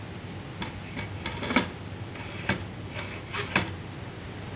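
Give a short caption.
A handful of light clinks and taps of small hard objects being handled.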